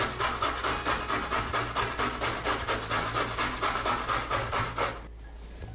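Carrot being grated on a metal box grater, quick even rasping strokes about five a second, which stop about four and a half seconds in. About five and a half seconds in, chopped onion and grated carrot go into hot oil in a frying pan and start to sizzle.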